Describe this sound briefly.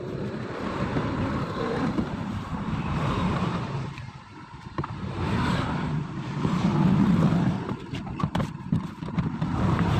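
Plastic trim panel being pried off a Hyundai Accent's rear door, with sharp clicks and snaps from its clips and plastic scraping on the door. A steady vehicle hum rises and falls behind it.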